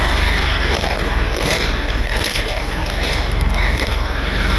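A vehicle's engine running with a steady low rumble, with a few sharp knocks and rattles in the first half.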